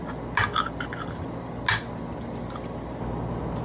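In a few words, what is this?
utensil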